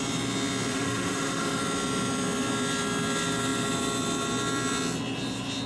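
Table saw with a 3/4-inch stacked dado blade cutting a dado across a board as the piece is fed slowly through. The cutting noise stops about five seconds in, once the board is through, leaving the saw running free.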